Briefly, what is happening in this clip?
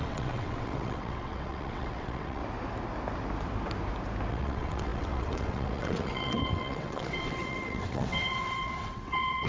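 Subaru Legacy 2.0GT's turbocharged 2.0-litre flat-four idling steadily. A car's warning chime beeps repeatedly with some clicks.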